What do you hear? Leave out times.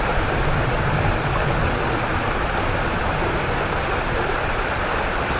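Small, low waterfall: water rushing and splashing steadily over a rocky ledge into a stream, with slight swells in the rush now and then.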